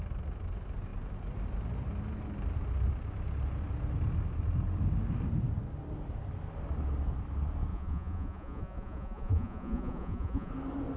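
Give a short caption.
Motorcycle riding through city traffic.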